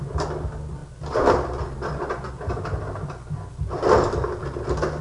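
Rod hockey game in play: the players' control rods sliding and rattling in the table, with scattered clicks of the puck and figures and two louder rushes of sliding noise, about a second in and about four seconds in.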